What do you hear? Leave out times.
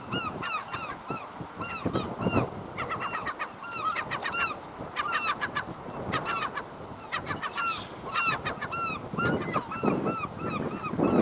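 A flock of birds calling over and over in short, arched calls, many overlapping.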